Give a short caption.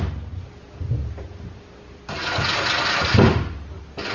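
Cordless drill driving screws into the cabinet floor in short runs.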